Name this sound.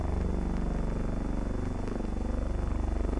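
rumble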